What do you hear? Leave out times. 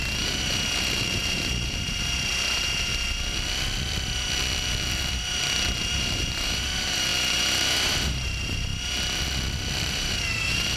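RC helicopter's motor and rotors running in flight, heard up close from a camera mounted on the helicopter: a steady high whine over a low rumble.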